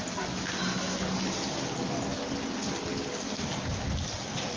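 Steady rain falling, with scattered sharper drop ticks.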